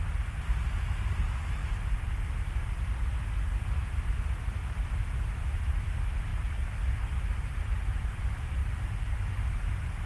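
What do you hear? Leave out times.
Steady, unchanging rain-like noise ambience, a hiss over a deep rumble, with no pauses or separate sounds.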